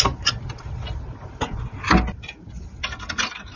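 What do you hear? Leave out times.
Irregular clicks and taps of small metal toy parts and hand tools being handled.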